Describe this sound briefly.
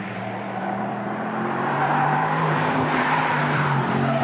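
Sports sedan's engine accelerating hard, its pitch climbing through each gear and dropping back at the shifts and throttle lifts.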